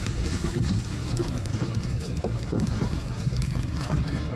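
Small waves lapping against a bass boat's hull, with wind on the microphone, a low steady hum underneath and a few light knocks.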